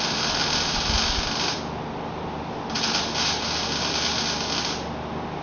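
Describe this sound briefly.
MIG welder laying short beads on a bent metal pipe.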